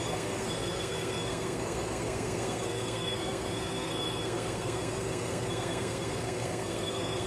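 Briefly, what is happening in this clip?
Ship's engine-room machinery running, a loud, unbroken drone with a low rumble and a few steady whining tones over it.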